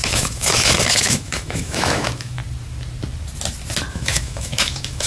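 Handling noise of a phone held close: quick rustles and clicks as a hand brushes and shifts it near its microphone, bunched in the first second and a half, then a few faint scattered clicks.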